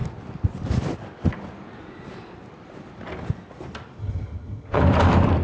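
A few faint knocks and taps, then near the end a door shut with a loud, sudden thud that rings out for about a second.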